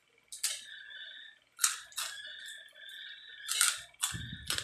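Sharp crunches and crackles of crispy roast pork skin being torn apart by hand and chewed close to the microphone, about six in all, with low thumps and rumble of handling near the mic toward the end.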